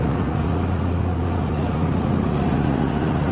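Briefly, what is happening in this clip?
Cabin noise of a small propeller plane landing on a sand beach.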